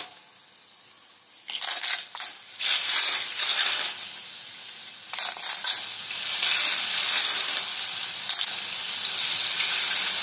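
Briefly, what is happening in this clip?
Metal spatula clinking and scraping in a pan while a paste of ground onion, garlic and ginger fries in oil.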